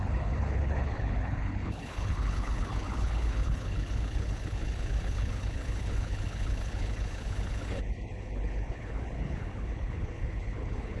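Vehicle engines running in the street, a steady low rumble mixed with traffic noise; the sound changes abruptly twice, about one and a half and seven and a half seconds in.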